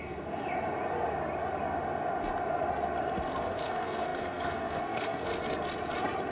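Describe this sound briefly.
Golf gallery crowd ambience.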